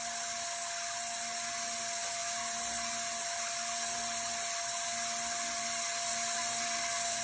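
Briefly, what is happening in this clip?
HumminGuru ultrasonic vinyl record cleaner running its cleaning cycle, with the record turning slowly in the bath. It makes a steady high hiss with a constant mid-pitched whine and a faint low hum beneath.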